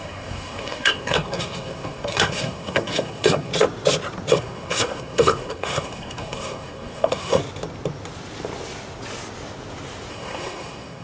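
Plastic coolant expansion tank cap being screwed down by hand onto the tank's plastic neck: a quick, irregular run of clicks and scraping from the threads for several seconds, thinning out and stopping as the cap is tightened.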